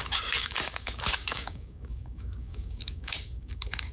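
Foil wrapper of a Topps 2019 Update Series baseball card pack crinkling and crackling as it is handled to be opened. The crackles are dense for the first couple of seconds, fall quiet through the middle, and start again near the end.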